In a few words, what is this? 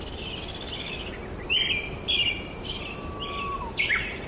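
bird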